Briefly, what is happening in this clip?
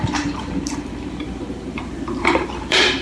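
Close-up eating sounds of spaghetti and meatballs: soft wet mouth and slurping noises and small clicks.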